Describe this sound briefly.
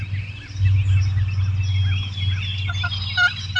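Wild turkey gobbling among a dawn chorus of songbirds.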